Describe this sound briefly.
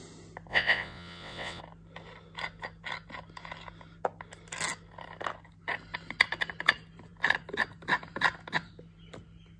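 Small metal-on-metal clicks and scrapes as a steel washer and nut are worked by hand onto the threaded stud of a machine levelling foot, coming in quick irregular runs.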